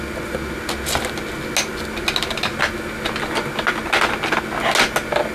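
Irregular light clicks and clacks of hard coloured pencils being handled off the page, a dozen or so, the loudest about four and a half seconds in, over a steady faint room hum.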